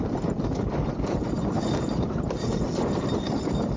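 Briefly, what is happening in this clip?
Wind on the microphone and water rushing along the hull of a sailing yacht under way, a steady low rush.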